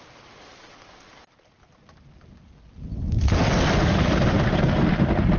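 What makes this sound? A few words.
thunderstorm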